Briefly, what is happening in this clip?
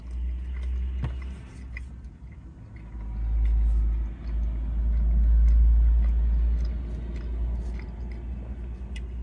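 A man biting into and chewing a thin-crust pizza slice, with small crunching clicks.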